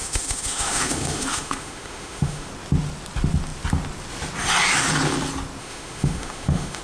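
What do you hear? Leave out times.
Flour mixture sifted through a stainless mesh strainer over a glass bowl.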